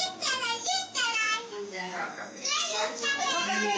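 Many children talking and calling out over one another, excited, high-pitched chatter in a small room.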